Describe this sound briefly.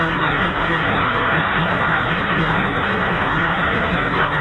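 Quadcopter motors and propellers whirring steadily with wind rush, heard loud and close through the drone's onboard camera microphone.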